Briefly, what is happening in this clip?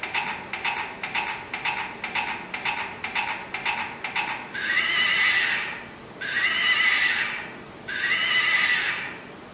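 Recorded horse sounds.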